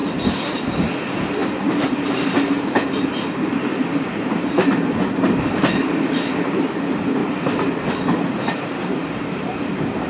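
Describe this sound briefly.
Train hauled by Class 37 diesel locomotive 37215, heard riding from a passenger coach: wheels click over the rail joints above a steady running drone and rumble.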